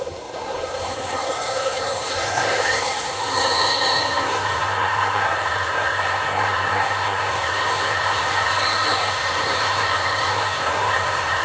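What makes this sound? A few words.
lathe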